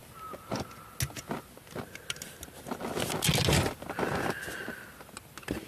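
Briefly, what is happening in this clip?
Small hard-plastic model-kit parts handled and pressed together by hand: scattered light clicks and short clatters as pieces snap into place.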